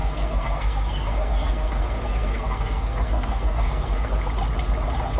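WAP-7 electric locomotive and its train approaching from a distance: a steady rushing rumble of wheels on rail with faint steady hums.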